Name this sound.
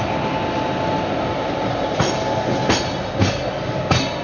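train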